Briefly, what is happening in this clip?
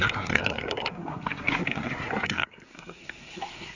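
Underwater scuba breathing heard through the camera housing.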